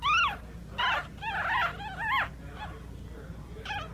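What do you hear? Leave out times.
Newborn Maltese puppies squeaking.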